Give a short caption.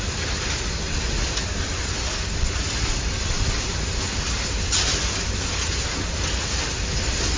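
Open BOXN freight wagons rolling past at speed: a steady rumble and hiss of steel wheels on the rails, with a few sharp clanks from the wagons and rail joints.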